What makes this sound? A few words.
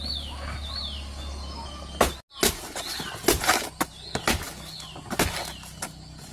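knife chopping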